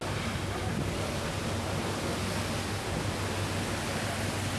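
A ferry's wake churning and wind on the microphone make a steady rushing noise over a low, steady engine drone.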